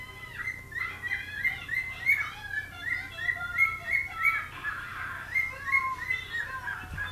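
Male whiteface cockatiel singing: a run of short, upward-hooking whistled notes repeated about three times a second, then more varied warbling notes in the last few seconds.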